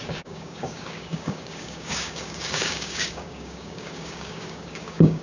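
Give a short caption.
Handling noise from unwrapping a power bank from its plastic sleeve.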